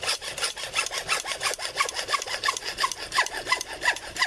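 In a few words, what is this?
hand saw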